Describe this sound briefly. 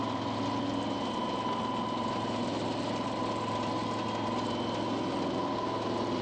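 Horizontal ring die feed pellet mill running steadily while pressing feed mash into pellets: a constant machine hum with a steady high whine over it.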